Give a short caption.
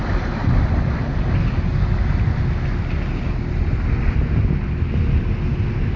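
Wind buffeting the microphone over the rushing, churning water of a motorboat's wake, with a faint steady engine hum underneath.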